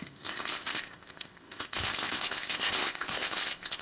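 Cellophane wrapper of a trading-card cello pack crinkling as it is handled, with many quick crackles. It goes quieter about a second in, then the crinkling comes back dense and continuous from about two seconds in.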